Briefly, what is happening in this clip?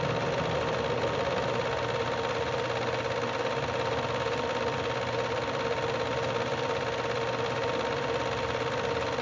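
Home-movie film projector running: a steady mechanical whir and rapid clatter from the projector mechanism, with a constant high tone.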